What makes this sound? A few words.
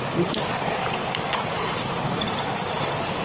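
outdoor ambience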